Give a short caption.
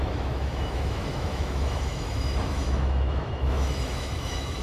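Freight train of autorack cars rolling past: a steady, heavy rumble of steel wheels on rail.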